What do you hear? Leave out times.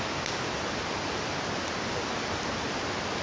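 Log campfire burning with a steady hiss and a few sharp crackling pops.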